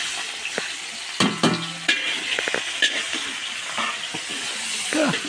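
Sliced onions sizzling in hot oil in a large metal wok, with a metal spatula scraping and clinking against the pan as they are stirred.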